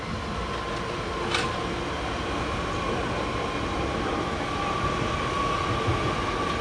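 Passenger train passing: a steady rumble that slowly grows louder, with a thin steady whine and one sharp click about one and a half seconds in.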